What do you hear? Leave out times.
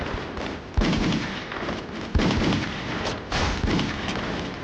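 Dense gunfire and explosions, shots and blasts overlapping with heavy thuds.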